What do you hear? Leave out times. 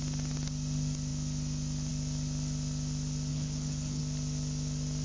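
Steady hiss with a constant low electrical hum, the background noise of an old analog film or tape recording.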